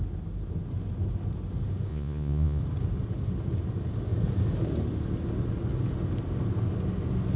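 Steady low rumble of a car driving, heard from inside the cabin, with one brief knock just after the start.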